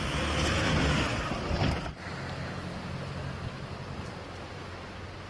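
Off-road 4x4's engine working under load with loud rushing noise, a sharp knock right at the start. About two seconds in the noise drops away, leaving a steady low engine hum.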